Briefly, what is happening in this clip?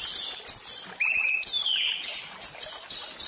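Small songbirds singing in quick succession: rapid high chirps, trills and short sliding whistles.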